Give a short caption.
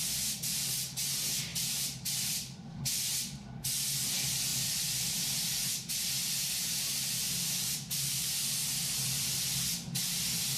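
Compressed-air spray gun hissing as it lays a thin first coat of clear coat onto plastic moldings. The hiss breaks off briefly each time the trigger is let go between passes.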